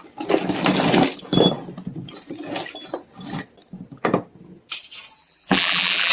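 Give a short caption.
Brass plumbing fittings clinking and clattering as they are handled.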